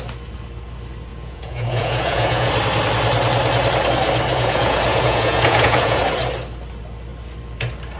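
Electric sewing machine stitching a seam. It runs louder for about five seconds in the middle, and a lower, steady motor hum sits beneath before and after.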